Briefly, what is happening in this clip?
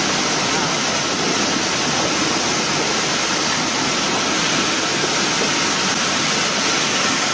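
Steady rushing noise of a running potato chip processing line, its conveyors, fryer and fans going together.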